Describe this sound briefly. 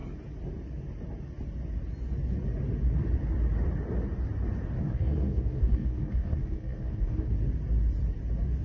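Passenger train running, heard from inside the carriage.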